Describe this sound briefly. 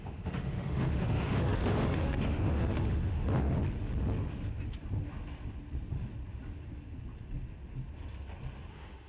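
Tornado winds buffeting a freight locomotive's cab.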